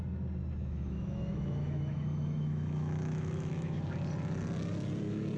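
A pack of GT race cars passing on the circuit, several engines running hard together with their notes overlapping. The sound builds over the first couple of seconds and then stays loud.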